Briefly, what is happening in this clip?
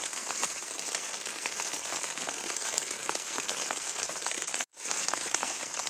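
Heavy rain falling on a tent's fabric fly, heard from inside the tent as a dense, steady patter.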